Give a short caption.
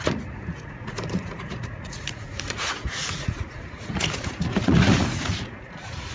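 Foam packing and a cardboard box being handled: scattered rustles, scrapes and knocks.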